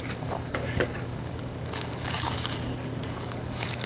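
Thin white packaging wrap crinkling and rustling as it is pulled and peeled off a plastic screwdriver-bit storage tube, in a few short bursts, the longest about two seconds in.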